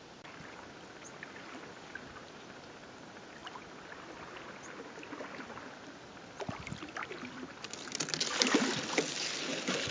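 Paddle strokes and water splashing as an inflatable kayak is paddled in, getting much louder about eight seconds in as the boat reaches the shore.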